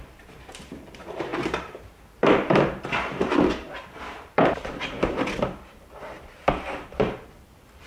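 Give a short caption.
IKEA SOCKERBIT hard plastic storage boxes and lids being handled: a string of sharp knocks and clacks as lids are lifted and boxes are set down, with rustling from mesh laundry bags in between.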